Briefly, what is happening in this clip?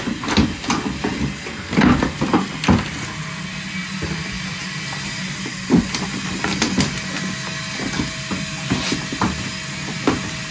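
Irregular clicks and knocks of a replacement headlight assembly being handled and set into place in a car's front end.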